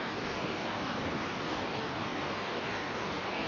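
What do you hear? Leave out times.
Steady rush of whitewater rapids, churning water pouring over and around boulders.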